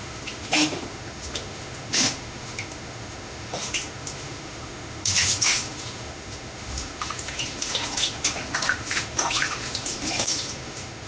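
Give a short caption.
Pembroke Welsh corgi puppy splashing about in shallow bathtub water, with irregular splashes and sloshing and a few sharper slaps of water.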